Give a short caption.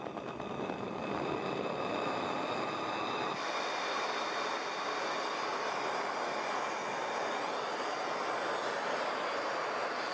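Hand-held MAPP gas torch lit with a click.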